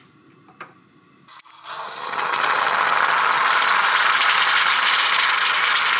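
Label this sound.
moka pot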